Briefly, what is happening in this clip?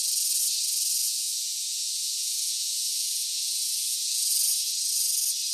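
Insect chorus buzzing loudly and steadily at a high pitch, with a slight pulsing.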